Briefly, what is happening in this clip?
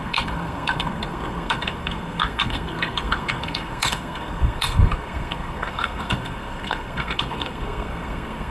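Typing on a computer keyboard: irregular runs of key clicks, with a couple of louder clacks.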